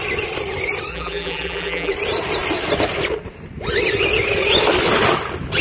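Redcat Everest Gen7 Pro RC crawler's electric motor and geared drivetrain whining under throttle, the pitch rising and falling as the throttle is worked, with a brief cut-out about halfway through while it is eased over roots and mud.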